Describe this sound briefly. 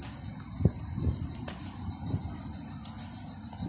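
Outdoor ambience picked up by a handheld phone microphone while walking.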